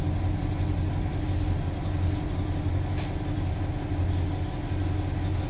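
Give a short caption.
Diesel railcar heard from inside the cabin as it runs slowly toward a station.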